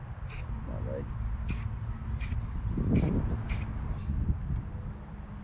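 Short hisses from an aerosol can of marking paint, sprayed in about six quick bursts spread over the first four seconds, with a low wind rumble underneath.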